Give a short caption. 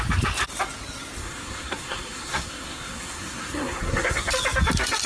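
Hens clucking.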